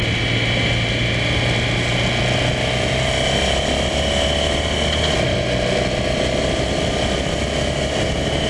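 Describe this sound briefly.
Honda motorcycle engine running steadily on the move, its note stepping up and down a few times as the throttle and gears change, with wind and road noise over it.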